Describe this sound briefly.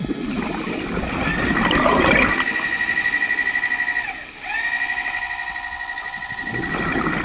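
A diver breathing underwater on an open-circuit scuba regulator.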